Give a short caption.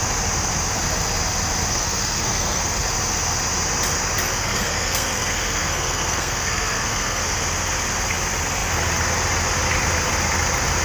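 Heavy diesel engine running steadily at idle, a low, even hum, such as a truck-mounted mobile crane's engine.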